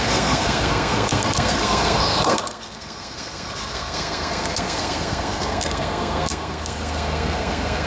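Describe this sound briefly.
Metallic clicks and clunks of an Airbus A320 engine cowl's push-release latches being opened.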